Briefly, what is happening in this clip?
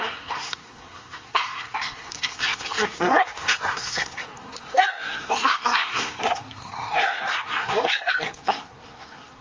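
Small dogs barking.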